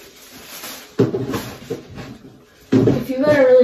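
A young woman speaking; her speech starts near the end, after a short, sudden sound about a second in.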